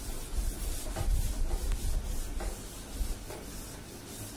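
A whiteboard duster rubbing marker writing off a whiteboard in a series of uneven wiping strokes.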